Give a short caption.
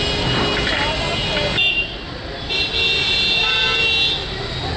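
Busy market-street ambience of traffic and indistinct voices.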